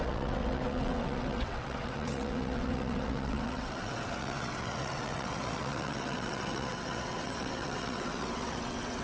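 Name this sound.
track loader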